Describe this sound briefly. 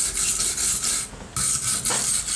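A hand file rubbing back and forth in repeated strokes against the rusty metal housing of an old Makita groove cutter.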